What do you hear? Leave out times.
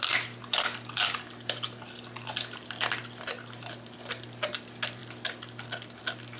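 American Staffordshire Terrier chewing and tearing at a whole raw turkey.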